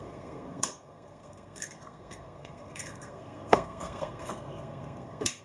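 Eggs being cracked open with a knife over a plastic mixing bowl: sharp taps on the shell, four louder clicks spread over several seconds with smaller ticks of shell and handling between them.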